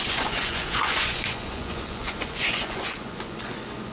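Pages of a paperback picture book being handled and turned: a string of short, crisp paper rustles and flicks, the loudest right at the start.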